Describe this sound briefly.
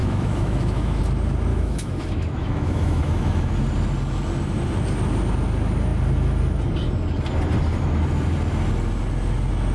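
Semi-truck engine and road noise heard from inside the cab while driving: a steady, loud low rumble.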